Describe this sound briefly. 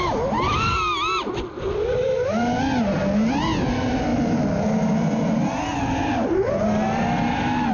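Four brushless motors (Brotherhobby R4 2450kv) spinning 5-inch three-blade props on a 5-inch FPV freestyle quadcopter, whining loudly with the pitch swooping up and down constantly as the throttle is punched and chopped. Picked up by the onboard GoPro, with wind noise under the motor whine.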